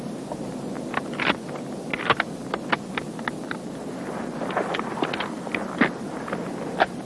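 Military rifle being unloaded by hand on the ground: a run of short metallic clicks and clacks as the magazine comes off and the action is worked, over steady wind noise.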